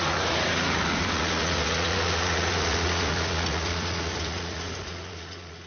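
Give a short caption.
Steyr 8100 tractor's diesel engine running steadily under load while pulling a cultivator through the soil.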